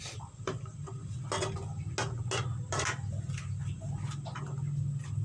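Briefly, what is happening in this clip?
Long metal spatula knocking and scraping against a non-stick wok while stirring chicken in curry sauce, in irregular clicks and taps, over a steady low hum.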